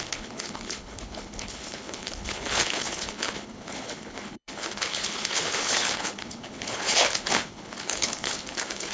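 A plastic courier mailer bag crinkling and rustling as it is handled and cut open with scissors, in an irregular run of crackles, with a momentary dropout in the sound about halfway through.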